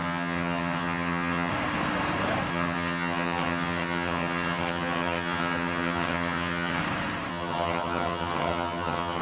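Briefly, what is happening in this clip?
Fire brigade pumping equipment running steadily with an engine hum, with indistinct voices in the background.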